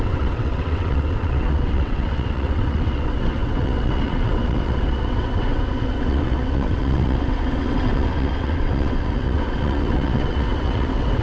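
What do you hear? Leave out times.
Honda XL1000V Varadero's V-twin engine running at a steady cruise, its pitch drifting slowly up and down with road speed, under heavy wind rush on the microphone.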